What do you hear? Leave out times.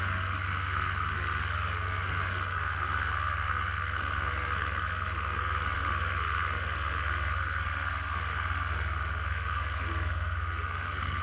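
Powered paraglider's paramotor engine and propeller running steadily in flight, an even loud drone with a strong low hum.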